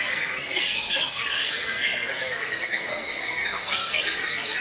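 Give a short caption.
White-rumped shamas (murai batu) singing: several birds at once in a dense, unbroken stream of quick, varied whistled phrases that overlap throughout.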